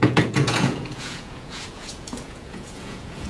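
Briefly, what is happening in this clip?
A long metal level being handled on drywall and a work table.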